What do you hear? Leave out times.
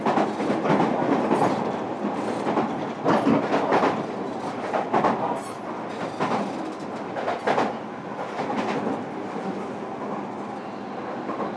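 Interior running sound of a JR Kyushu 305 series electric train at speed, heard inside a motor car.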